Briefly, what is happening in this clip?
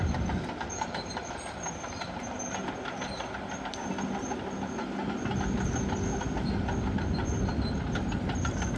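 Caterpillar D6R XL crawler bulldozer at work.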